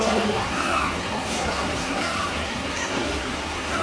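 A four-week-old kitten mewing several times in short, thin, high cries as liquid dewormer is squirted into its mouth from an oral syringe.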